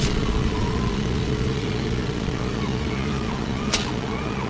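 A steady low hum that fades gradually, with a run of short, arched chirps repeating about twice a second from about halfway through and a single sharp click near the end.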